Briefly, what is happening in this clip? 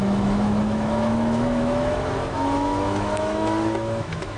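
Porsche 986 Boxster S 3.2-litre flat-six race car heard from inside the cabin, accelerating hard with the engine note climbing and dropping back at several upshifts.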